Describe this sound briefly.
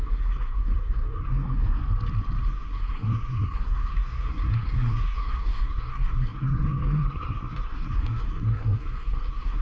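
A small boat's outboard motor running steadily at slow trolling speed: a steady whine over a low drone, with irregular low buffeting on the microphone.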